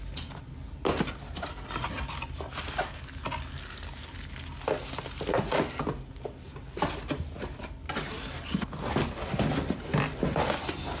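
Rustling and crinkling of unboxing packaging: paper manuals and paper-wrapped parts being handled and a cardboard insert lifted out, with irregular sharp taps and crackles.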